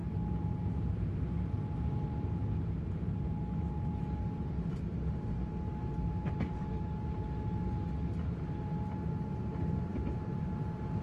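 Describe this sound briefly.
Cabin noise inside a Boeing 787-9 airliner: a steady rumble of engines and airflow with a constant high whine over it.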